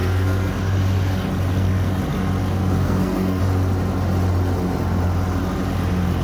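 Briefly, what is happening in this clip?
The 25-horsepower Kohler Pro overhead-valve V-twin on a Snapper Z Rider Pro Cruiser zero-turn mower, running at full throttle while the mower drives and cuts grass, heard from the seat.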